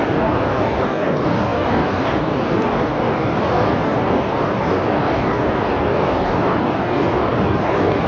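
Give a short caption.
Floodwater released from a dam rushing through a rocky gorge: a loud, steady, unbroken rush of churning water.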